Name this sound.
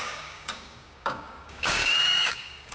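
impact wrench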